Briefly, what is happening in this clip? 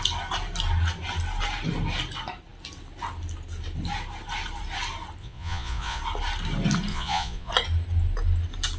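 Close-miked eating of chicken shawarma: chewing and biting, with many wet mouth clicks and some crunchy bites, irregular throughout.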